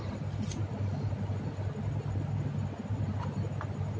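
A steady low hum, with a few faint light clicks.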